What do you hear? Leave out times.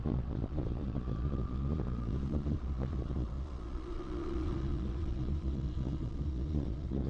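Wind buffeting the action camera's microphone while riding a bicycle, a loud rumble, with a hum that comes and goes and drifts slightly up and down in pitch.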